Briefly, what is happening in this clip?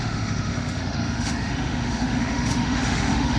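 Farm machinery engine running steadily, slowly getting louder.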